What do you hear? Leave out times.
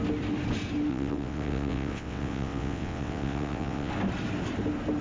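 GE CC203-class diesel-electric locomotive hauling a train slowly past at close range: the diesel engine runs under a steady rumble of wheels on rail, with a few sharp clicks over the rail joints.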